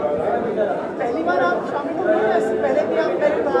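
Indistinct chatter: several voices talking at once, with no one voice standing out.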